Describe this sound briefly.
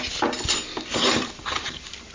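Several short rasping rubs and scrapes from tools being picked up and handled as a soldering iron and solder are brought to a stripped battery wire.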